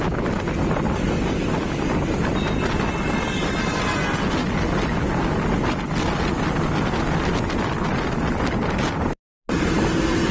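Steady engine and road noise of a moving bus, heard from inside the cabin, with wind rushing at the open window. The sound cuts out for a split second near the end.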